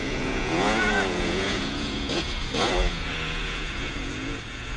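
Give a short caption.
EML Zabel 700cc sidecarcross outfit's engine under hard riding, its pitch rising and falling again and again as the throttle opens and closes, with wind rushing over the onboard microphone.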